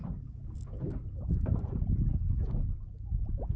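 Wind buffeting the microphone with a steady low rumble aboard a small boat at sea, and a few light clicks from handling.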